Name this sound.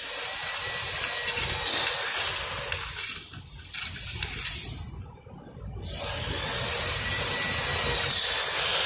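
ratchet wrench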